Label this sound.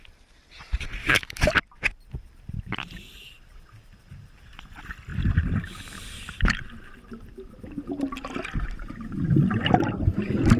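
scuba regulator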